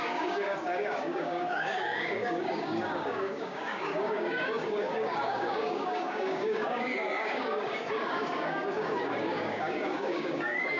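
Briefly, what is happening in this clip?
Several people praying aloud at the same time, their voices overlapping in a continuous murmur of speech.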